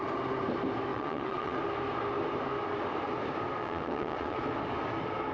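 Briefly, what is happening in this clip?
Old Kotoden electric train cars 500 and 120 running at a steady speed, heard from the cab: a steady whine from the nose-suspended traction motors and their gearing, holding a near-constant pitch over the noise of wheels on the rails.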